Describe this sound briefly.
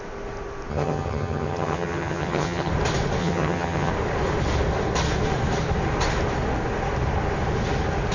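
JR Kyushu 811 series electric train with external-fan traction motors running at speed, heard from inside the car.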